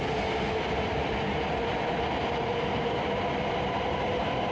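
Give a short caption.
W7 series Shinkansen pulling away from the platform and accelerating.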